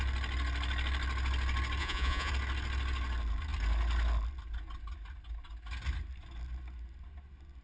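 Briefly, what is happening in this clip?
Off-road 4x4 driving a dirt trail, its engine and tyres heard from a camera mounted outside low on the door, with a heavy low rumble.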